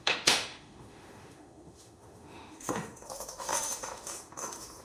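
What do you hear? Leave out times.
A cat moving about inside a cardboard box.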